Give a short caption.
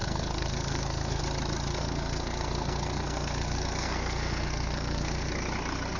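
Massey Ferguson 65 tractor's four-cylinder engine running steadily while pulling a plough, heard from the driver's seat close to the exhaust stack.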